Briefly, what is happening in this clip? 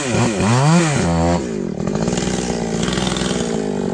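Two-stroke GZ4350 chainsaw cutting into the trunk of a very hard cây cầy (wild almond) tree, its engine pitch dipping and recovering over and over as the chain bites.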